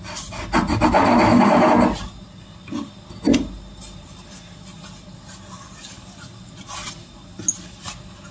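Kitchen handling noise during food preparation: a brief scraping or rubbing lasting about a second and a half, a single knock about a second later, then a few faint clicks.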